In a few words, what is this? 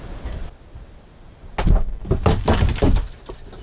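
camera handling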